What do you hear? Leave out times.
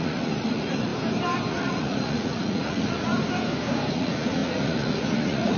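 Steady low drone of a river passenger launch's engines, with people talking over it.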